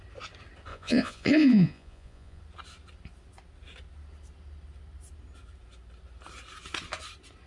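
A brief wordless vocal sound about a second in, falling in pitch. After it, faint rubbing and scratching as jute rope is pressed and wound onto a plastic egg.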